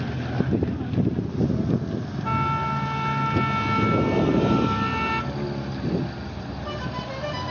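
Old car horn held on one steady note for about three seconds, over the low running of vintage car engines driving slowly past.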